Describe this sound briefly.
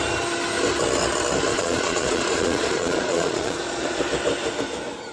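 Electric hand mixer running steadily, its beaters whipping egg whites with cream of tartar in a stainless steel bowl toward stiff peaks.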